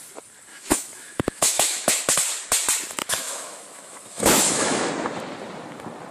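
A lit firework fuse hisses, then about a dozen sharp firecracker bangs go off in a quick, irregular string. About four seconds in comes one heavier bang with a long echoing tail.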